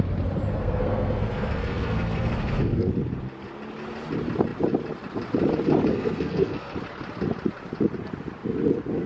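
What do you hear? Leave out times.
Road traffic.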